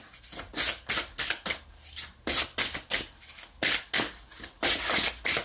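Deck of cartomancy cards being shuffled by hand: a quick, irregular string of soft card slaps and rustles, several a second, coming in small clusters.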